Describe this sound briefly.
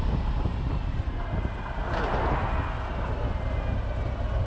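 Harley-Davidson Tri Glide Ultra trike's V-twin engine running on the road, mixed with wind and road noise.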